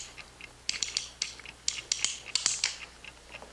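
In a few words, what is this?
clock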